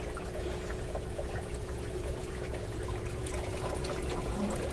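Water trickling and dribbling back into a plastic barrel as a fine cloth net is lifted out, draining to strain out daphnia.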